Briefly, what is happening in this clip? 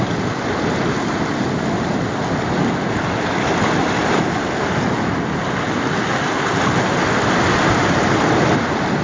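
Steady rush of water churned up by a passing bulk cargo ship's stern and propeller wash, mixed with wind on the microphone.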